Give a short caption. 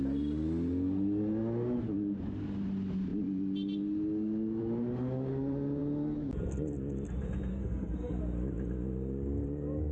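Kawasaki Z900's inline-four engine accelerating through the gears in traffic, its pitch climbing and dropping back again and again with each upshift.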